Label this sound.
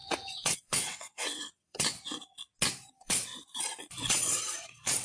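hammer on anvil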